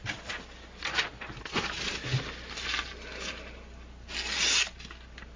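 Paper rustling as a phone book is handled, then, about four seconds in, a half-second rasp of a D2 steel folding-knife blade slicing through phone-book pages in a sharpness test.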